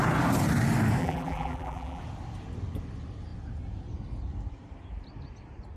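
Car passing at speed across the finish line of a 1/8-mile drag run, loudest about half a second in, then its engine noise fading away as it goes on down the runway.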